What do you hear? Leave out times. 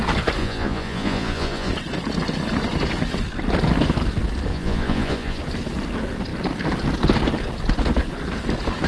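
Mountain bike riding down a rough forest trail: tyres and frame clattering over roots and rocks in irregular knocks, over a constant low rumble.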